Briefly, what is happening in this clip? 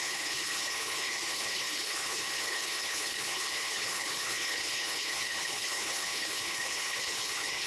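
Sawmill band saw running and cutting through a large log: a steady hiss with a constant high whine.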